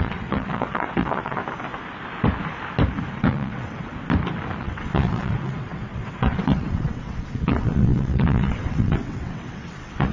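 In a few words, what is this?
fireworks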